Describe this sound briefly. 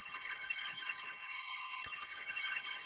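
Altar bells (Sanctus bells) rung at the elevation of the consecrated host.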